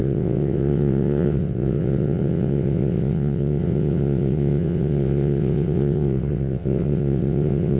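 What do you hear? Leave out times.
Yamaha Jupiter MX motorcycle engine, bored up to 177 cc with a 62 mm piston, running as the bike is ridden.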